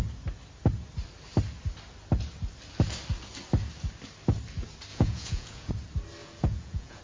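Soundtrack heartbeat pulse: deep thumps in pairs, like a slow heartbeat, repeating evenly about every seven-tenths of a second over a faint hum.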